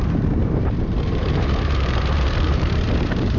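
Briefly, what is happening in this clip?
Motorbike on the move: steady wind rushing over the microphone, with the engine running underneath.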